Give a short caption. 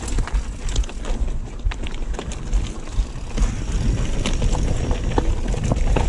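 Mountain bike riding down a rocky dirt trail: tyres rolling over loose stones with frequent small clicks and knocks from the bike rattling, under a constant low wind rumble on the microphone.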